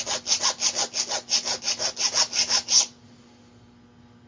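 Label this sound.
hand file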